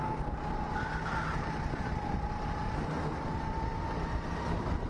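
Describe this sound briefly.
Birel N35 kart engine running hard from on board.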